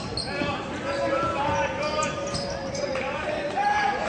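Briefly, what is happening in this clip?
Basketball dribbled on a wooden gym floor during live play, amid overlapping voices of spectators and players calling out, all echoing in a large gym.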